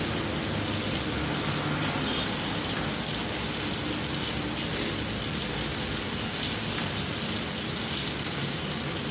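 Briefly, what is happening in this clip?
Salmon steak frying in oil in a cast-iron skillet: a steady sizzle with small irregular pops and crackles of spitting oil.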